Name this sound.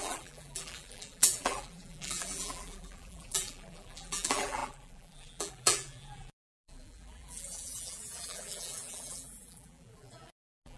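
cooking pot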